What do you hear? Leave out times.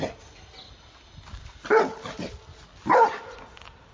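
Labrador retriever barking at calves in loud, short barks, some single and some in quick runs of two or three. A couple of lower, duller sounds come shortly before the last bark.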